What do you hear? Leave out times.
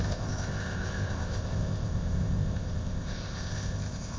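Low, distant rumble of armoured vehicles driving.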